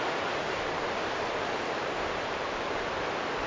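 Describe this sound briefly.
Snowmelt mountain stream cascading over rock ledges.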